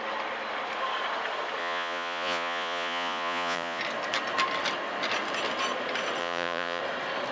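Historic tramcar rolling past close by, its steel wheels running on the rails with a steady rumble and a run of sharp clicks and clacks between about one and a half and five and a half seconds in.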